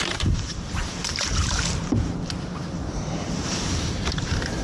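Sounds of a small fishing boat on the water: a steady wash of water and wind, with scattered knocks and clatters, the loudest about two seconds in.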